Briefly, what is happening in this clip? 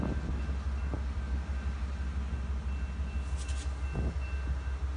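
Amtrak passenger train standing at a station with its diesel locomotives idling: a steady low rumble, with a few brief hisses.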